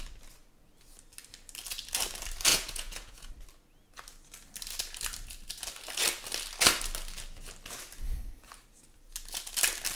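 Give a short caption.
Foil trading-card packs being torn open and crinkled by hand: a string of sharp crinkling and tearing noises that come and go in clusters.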